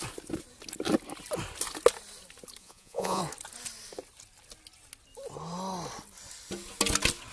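Hands and a plastic cup sloshing and scooping muddy water out of a hole, with wet splashes and squelches. Two short vocal sounds, each a single drawn-out call, come a little before and a little after the middle.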